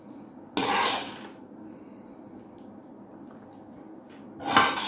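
Metal spoon scraping against a sauté pan twice, each scrape about half a second long, about half a second in and again near the end, while scooping rice-and-mushroom stuffing out of the pan.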